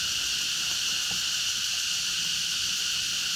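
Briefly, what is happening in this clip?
A loud, steady, high-pitched chorus of insects droning without a break in the trees.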